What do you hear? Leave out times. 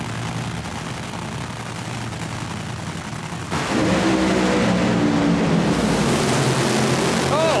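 Two supercharged nitromethane Top Fuel dragsters on the starting line.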